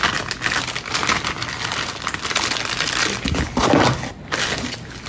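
Small plastic parts bags crinkling and rustling as they are handled and rummaged through in a cardboard box, with the loudest crinkle about three and a half seconds in.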